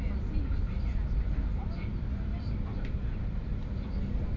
from Yuyuan Garden station to Laoximen station, Binaural recording, Zoom H6+ Soundman OKM II